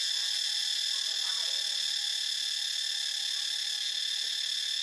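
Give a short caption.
Cicada calling.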